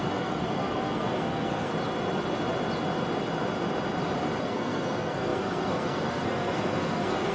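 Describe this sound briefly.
Steady outdoor rumble of traffic and surroundings as an Iyotetsu 2100-series tram approaches.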